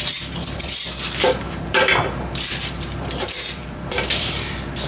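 A metal spoon and a lidded metal camping cook pot clinking and knocking as they are handled and stacked: a string of light, irregular metallic clinks.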